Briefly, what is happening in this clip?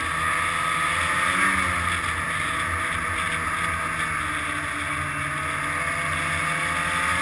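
Snowmobile engine running under way along the trail, its pitch rising and falling with the throttle.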